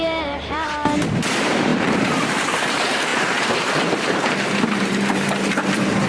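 A girl's chanting voice for about a second, then a sudden switch to loud, dense crackling noise with many sharp cracks. A steady low tone joins about four and a half seconds in.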